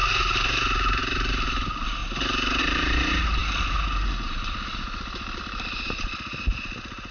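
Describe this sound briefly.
KTM 500 dirt bike's single-cylinder four-stroke engine running under load on a rough trail, with knocks and clatter from the bike over the ruts.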